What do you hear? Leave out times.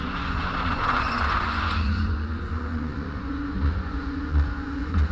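Ford Falcon's six-cylinder engine held at high revs through a burnout, the rear tyres spinning in a cloud of smoke.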